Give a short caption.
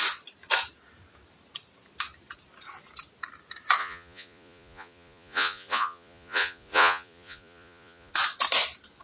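Hard plastic toy train parts clicking and tapping against each other, sharp and irregular with short gaps, as a wagon is taken apart and put back together by hand.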